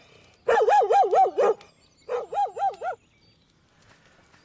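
A black dog howling in two bouts, the first about a second long and the second a little shorter, its pitch wavering rapidly up and down several times a second.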